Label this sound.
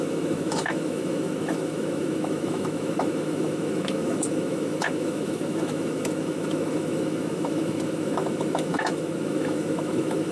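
plastic parts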